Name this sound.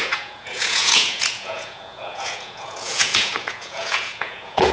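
knife cutting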